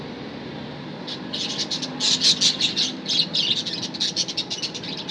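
Budgerigars chirping and chattering in rapid, short high calls that start about one and a half seconds in and are busiest around the middle, over a steady low background rumble.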